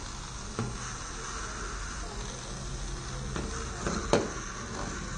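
Steady background hiss, with a faint tick about half a second in and a sharper, louder knock about four seconds in as a small cardboard model is handled.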